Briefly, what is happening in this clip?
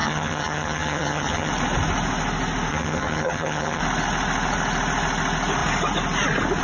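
Yellow school bus engine idling with a steady low hum.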